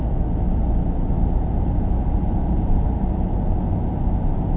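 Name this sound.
vehicle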